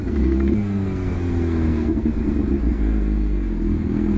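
BMW S1000RR inline-four running under way with its dB killer taken out. About a second in the engine note changes, then the revs fall slowly.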